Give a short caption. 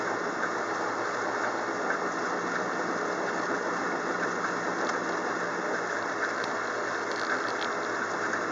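Steady rain in a thunderstorm: a dense, even hiss with a faint low hum beneath it and a few sharp drip taps.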